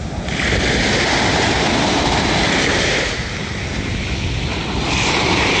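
Small waves breaking and washing up a sandy beach: two swells of surf hiss, one starting about half a second in and the next about five seconds in, over a low rumble of wind on the microphone.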